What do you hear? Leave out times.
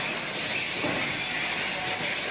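Blister packing machine running: a steady high hiss.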